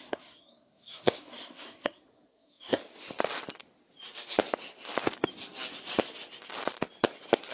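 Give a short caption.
Multi-shot consumer fireworks cake firing a long barrage.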